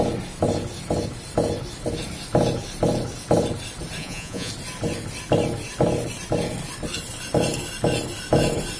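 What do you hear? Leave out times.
Fujiwara Maboroshi gyuto with a Shirogami #1 steel edge, rubbed back and forth by hand on the #8000 face of a wet Suehiro #3000/#8000 combination whetstone.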